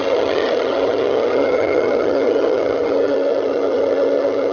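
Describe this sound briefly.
Electric hydraulic pump of a 1/14 Kabolite 970 RC hydraulic excavator running with a steady whine.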